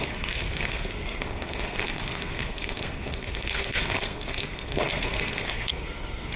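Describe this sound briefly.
Plastic courier mailer bag being crinkled and peeled open by hand: faint, scattered crackles.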